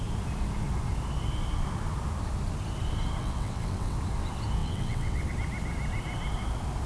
Paved bike trail, Ouabache State Park, Bluffton, IN, USA - Insects and cars
Insects and cars along the paved bike trail, Ouabache State Park, Bluffton, IN
13 April